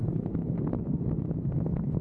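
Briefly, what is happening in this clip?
Honda ADV 160 scooter's single-cylinder engine, remapped and CVT-tuned, holding a steady high-speed drone under heavy wind noise on the microphone.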